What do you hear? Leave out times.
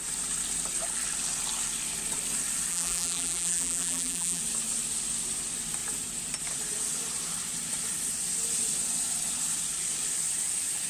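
Chunks of fatty meat frying in an aluminium pan, a steady sizzle as they are stirred with a metal spatula.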